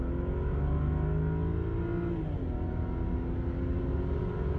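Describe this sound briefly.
2007 BMW 335i's twin-turbo inline-six.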